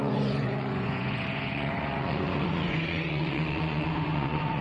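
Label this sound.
race car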